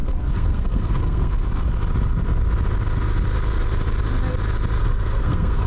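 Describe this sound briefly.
Engine running steadily aboard a motorized outrigger fishing boat: a loud, low, unbroken drone with a thin steady whine on top.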